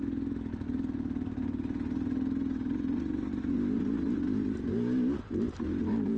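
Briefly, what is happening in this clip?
Dirt bike engine riding a trail, revving up and easing off again and again as the throttle is worked, with clattering knocks from the bike over rough ground.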